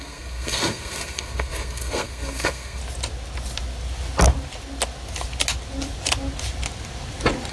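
Handling noises from a Makita cordless drill as hands grip and twist its keyless chuck to loosen the bit: scattered faint clicks and knocks, with one louder knock about four seconds in and a sharp click shortly after.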